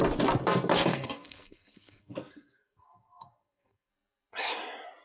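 Hard diced raw vegetables clattering into the tank of a plastic wallpaper steamer: a quick cluster of knocks and clicks about a quarter second in, then a few single quieter knocks and a brief scraping rustle near the end.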